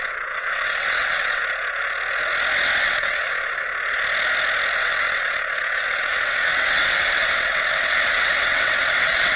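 Steady underwater drone of a trolling boat's outboard motor mixed with rushing water, heard through a camera towed beneath the surface.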